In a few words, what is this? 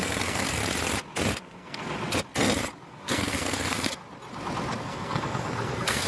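impact wrench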